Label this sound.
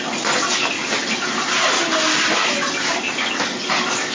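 room tone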